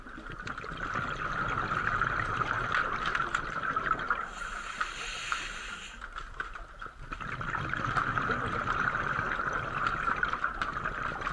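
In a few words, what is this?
scuba regulator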